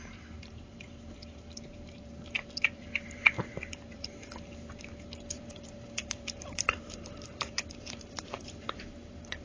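A cat eating soft pâté wet cat food from a stainless steel tray: faint, irregular wet chewing and licking clicks, a few sharper ones, over a faint steady hum.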